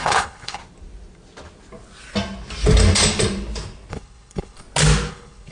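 Metal pedal bin in use. Its lid knocks open about two seconds in, and it shuts with a loud thump about four and a half seconds in.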